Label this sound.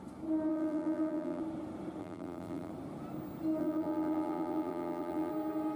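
train horn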